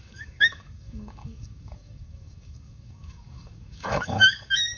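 Puppy yelping: one short high-pitched yelp under a second in, then a rapid run of five or six high yelps from about four seconds in.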